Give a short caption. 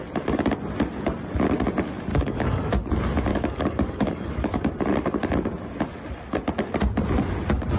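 Aerial fireworks display going off in rapid, continuous succession, overlapping bangs and crackles.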